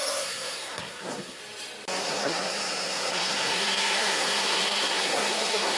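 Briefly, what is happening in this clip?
A band saw running and cutting through a thick pine board: a steady motor hum under a rising hiss of the blade in the wood.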